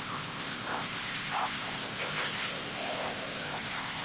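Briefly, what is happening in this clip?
Pressure washer spraying, a loud steady hiss over a low steady hum.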